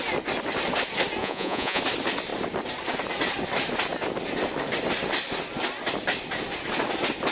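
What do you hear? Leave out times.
Suburban electric local train running at speed, heard from on board: a steady rush of wheel and wind noise with rapid clicking of the wheels over rail joints.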